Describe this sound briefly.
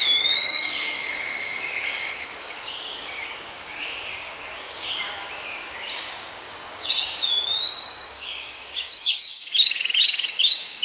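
Forest birds calling and chirping, with a clear whistle that dips and rises, repeated several times.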